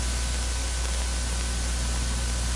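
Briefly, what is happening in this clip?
Steady hiss with a low hum from an old film soundtrack, carrying no other sound.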